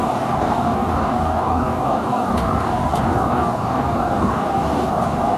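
Steady city background noise: a low, even rumble of distant traffic.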